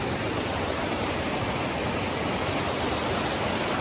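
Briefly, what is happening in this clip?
Loud, steady rushing of water with no change in level.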